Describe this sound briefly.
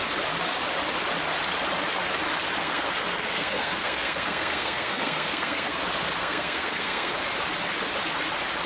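A small stream running.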